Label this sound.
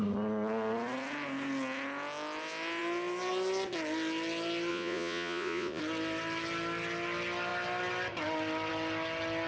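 race car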